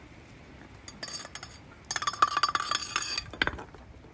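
Hard metallic clinking and rattling, as of a metal object being knocked about by playing puppies. It comes as a short run of clinks about a second in, then a denser rattle from about two seconds to three and a half with a brief ring, and a few last clinks after.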